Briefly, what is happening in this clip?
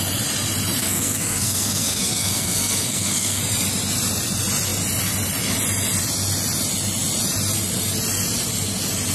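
Aerosol can spraying fixative to set a soft pastel drawing. First come several short bursts with brief pauses.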